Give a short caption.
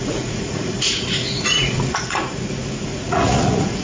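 A metal spoon scraping and clinking against a ceramic bowl as thick labneh is spooned in, with scattered light knocks and clinks.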